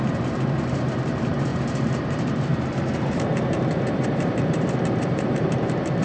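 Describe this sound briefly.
Diesel engine of a Dr12 locomotive running steadily, heard from inside the cab while the train moves slowly.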